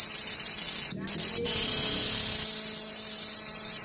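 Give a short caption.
Cicadas singing.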